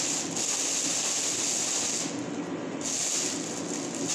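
Thin plastic bag rustling and crinkling in irregular bursts as it is handled and filled, over a steady low hum.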